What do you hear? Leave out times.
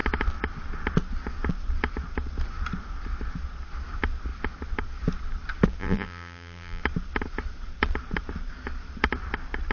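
Mountain bike rattling over a rough dirt trail, picked up on a mounted action camera: a steady low wind rumble with a dense, irregular scatter of knocks and clicks from the bike and the ground.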